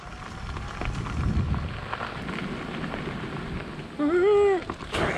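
Wheels rolling over a gravel forest track, a steady crunching hiss. About three and a half seconds in, a person gives a short, loud call that rises and then falls in pitch, followed by a brief clatter.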